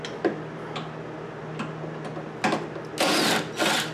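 Ratchet wrench with a 13 mm socket on a sway bar mounting bolt: a few light metal clicks and clinks, then the ratchet running in two quick rattling bursts about three seconds in as the bolt is loosened.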